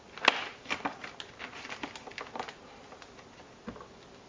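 Plastic vacuum-sealer bag crinkling and rustling as hands fit it into a FoodSaver vacuum sealer, with a string of small clicks and taps, and a soft knock near the end as the sealer's lid is pressed down.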